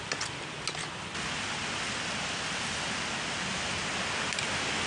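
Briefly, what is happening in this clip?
Liquid sizzling and simmering in a steel wok over a wood fire, with scattered sharp clicks of the metal ladle against the pan as the vegetables are stirred.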